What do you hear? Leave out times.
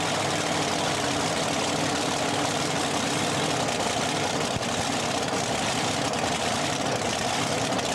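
Supercharged V8 engines of a multi-engine modified pulling tractor idling steadily.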